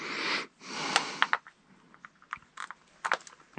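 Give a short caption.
A person breathing audibly close to the microphone, about six breaths in and out.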